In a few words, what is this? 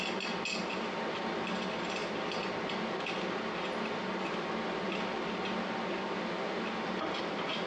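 welder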